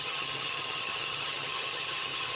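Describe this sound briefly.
Stand mixer motor running steadily as its wire whisk beats egg whites into an Italian meringue.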